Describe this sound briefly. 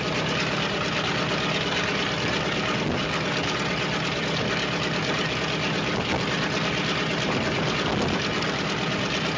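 The Il-14T's left Shvetsov ASh-82T 14-cylinder radial piston engine running steadily at an even speed, with no change in pitch or level.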